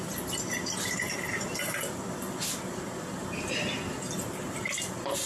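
Water pouring from a plastic bottle into glass mason-jar mugs, a light trickling fill, with a sharp click near the end.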